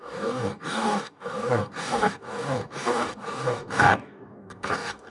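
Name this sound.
hand saw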